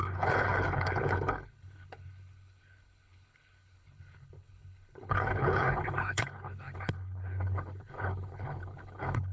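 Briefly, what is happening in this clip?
Handling noise at the camera: rustling and scraping in two long stretches with a few sharp knocks, over a steady low hum.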